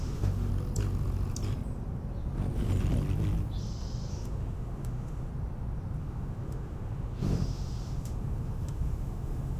Emerald Dove Dr, Santa Clarita, CA, USA - World Listening Day: Hummingbirds
I've spent the past couple of months recording hummingbirds. I've got about 7 hours worth now. This is a really active 4 minute clip I just got this morning.
It's a trinaural recording from an array I designed myself.